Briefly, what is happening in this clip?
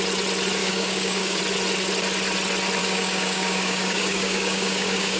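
Electric mixer running steadily with a constant motor hum, whipping egg yolks while hot sugar syrup is poured in for a pâte à bombe.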